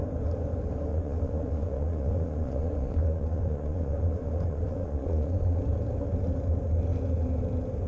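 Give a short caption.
Wind buffeting a GoPro's microphone on a moving bicycle: a steady low rumble.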